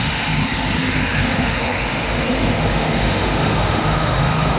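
Trenord diesel railcar running past at close range: a steady diesel engine hum under rolling wheel and rail noise.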